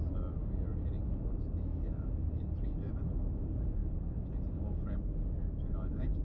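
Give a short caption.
Steady low road and engine rumble of a car cruising at highway speed, heard from inside the cabin.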